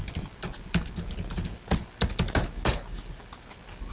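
Computer keyboard being typed on, a run of quick, irregular key clicks as a password is entered, with one louder keystroke nearly three seconds in.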